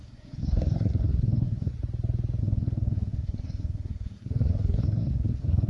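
A caracal purring while it sucks on a person's thumb: a low, rapid purr that starts about half a second in and carries on with two brief breaks near the end.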